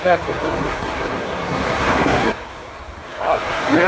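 Small waves breaking and washing up a sandy beach. The surf sound drops off suddenly about two and a half seconds in, then builds again before a voice starts near the end.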